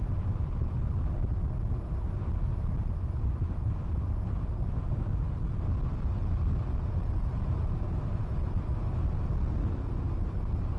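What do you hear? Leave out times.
Steady road noise of a car cruising on a highway: a constant low rumble of tyres, engine and wind with no changes.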